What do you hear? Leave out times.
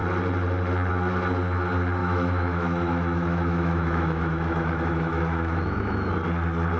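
Multirotor camera drone's electric motors and propellers whirring steadily, close to the onboard camera.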